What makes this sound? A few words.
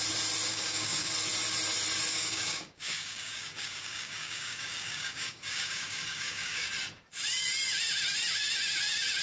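robotic arm motor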